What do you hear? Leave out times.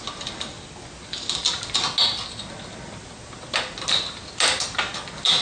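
Irregular small clicks and taps of a Rohloff Speedhub's external shift pulley and its shift cables' end fittings being handled and fitted into the plastic cable box.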